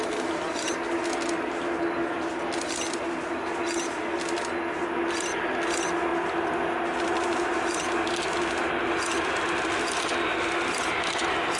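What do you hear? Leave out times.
Boeing 747-400 jet engines on final approach, a steady drone with a held hum that grows gradually louder as the aircraft nears touchdown, scattered with light clicks.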